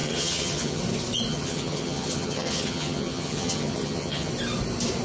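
Scattered light clicks and knocks of a glass-fronted kitchen cabinet and a plastic bottle being handled, with a brief squeak about a second in and the sharpest click near the end, over a faint steady hum.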